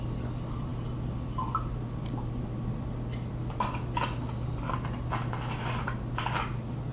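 Light clicks and crinkles of a plastic vinegar bottle being handled and its screw cap twisted, mostly in the second half, over a steady low hum.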